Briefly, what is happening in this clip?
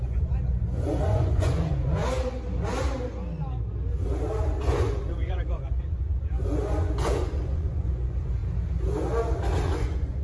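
A sports car's engine running with a low, steady rumble.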